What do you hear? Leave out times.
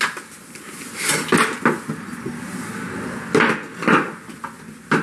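Scattered sharp knocks and clatter of tools, among them a corded circular saw, being handled and set down on a wooden floor.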